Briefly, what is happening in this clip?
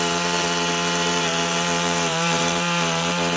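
Stihl MS 382 two-stroke chainsaw held at a steady high speed under load while cutting through a log, the engine note barely wavering.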